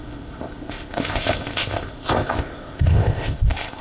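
2016 Topps Premier Gold soccer trading cards being handled and slid through a stack by hand: light rustling and flicking, with a sharper snap about two seconds in and a few dull bumps near the end.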